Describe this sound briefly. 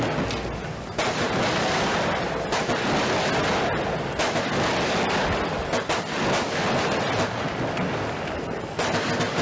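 Lesli 'Crouching Tiger' 36-shot firework cake firing: a fast, near-continuous run of shots and bursts from its gold palm effects.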